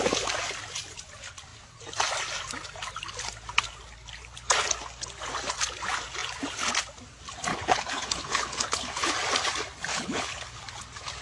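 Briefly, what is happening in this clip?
Water splashing and sloshing in uneven bursts as a baby elephant wallows and rolls in a shallow muddy pool, stirring the water with its body and trunk.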